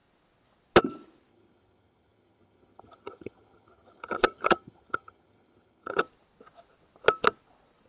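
A single sharp shot from a BSA R10 .22 pre-charged air rifle about a second in, then a run of short metallic clicks over the next few seconds as the rifle is cocked and the next pellet is loaded from its magazine.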